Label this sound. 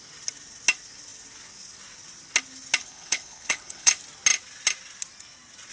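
hammer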